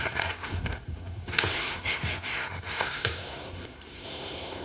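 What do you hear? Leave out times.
A sheet of paper rustling and rubbing as it is folded and creased by hand.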